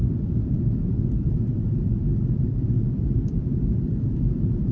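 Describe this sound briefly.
Steady low rumble inside the cabin of an Airbus A330-300 airliner in flight: airflow and Rolls-Royce Trent 700 engine noise, unchanging throughout, with a few faint ticks.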